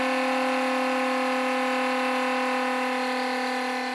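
Homemade Rodin-coil pulse motor running on its charged capacitors with the battery disconnected: the pulsed coil and spinning magnet rotor give a steady pitched hum with several overtones.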